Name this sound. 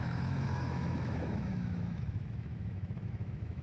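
ATV engine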